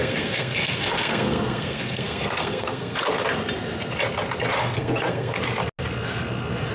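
Metal hand tools clicking and clinking against engine parts while the timing chain guide is fitted and bolted on: a few scattered sharp clicks and clatters, bunched together from about two and a half to four and a half seconds in, over a faint steady hum.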